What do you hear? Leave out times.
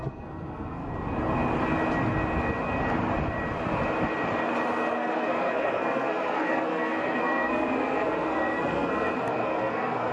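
A single click.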